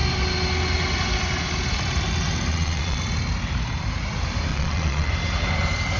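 XL Power 550 electric RC helicopter flying at a distance at low head speed, about 1,200 rpm: a steady rotor hum with a faint high whine from the electric motor and drive.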